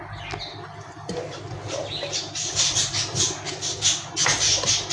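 Sliced onions frying in oil in a non-stick wok, stirred with a wooden spatula: repeated scraping strokes with sizzle, quieter for about the first second. A sharp knock near the end, likely the spatula striking the pan.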